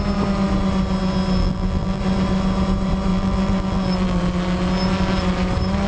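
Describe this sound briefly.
DJI Phantom quadcopter's electric motors and propellers heard close up from its onboard camera: a loud, steady buzzing hum whose pitch drifts up and down a little as the drone holds and shifts position.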